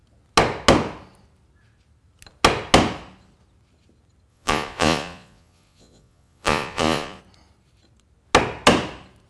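Small leather mallet striking a caulking iron, driving cotton caulking into the plank seam of a wooden boat hull: five pairs of sharp taps about two seconds apart. The first tap of each pair tucks a loop of cotton into the seam and the second sets it.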